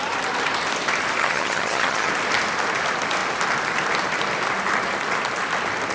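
Audience applauding: a crowd's clapping breaks out suddenly and carries on steadily at the end of a piece.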